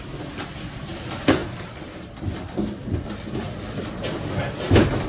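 Knocks and clunks of hand work on aluminium-framed wall panels: a sharp knock about one and a half seconds in, two more close together near the end, and smaller clicks between.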